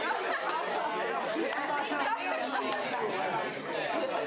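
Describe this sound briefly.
Indistinct chatter of many people talking at once, overlapping voices at a steady level.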